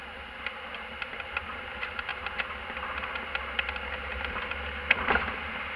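Van cab noise while driving: a steady low engine and road drone with a thin hum over it, and scattered light rattles and clicks from the cab. A louder cluster of rattles comes about four and a half seconds in.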